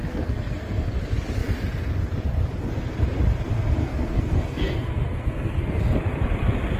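Riding noise from a moving motorbike: a steady low rumble of wind buffeting the microphone, mixed with road and engine noise.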